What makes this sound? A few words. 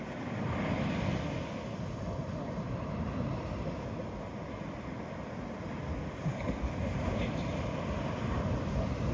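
ocean waves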